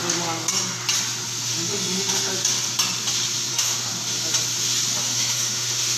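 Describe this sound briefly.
Fried rice sizzling on a hot teppanyaki griddle as a metal spatula chops and scrapes it against the steel plate, with a few sharp taps of metal on metal.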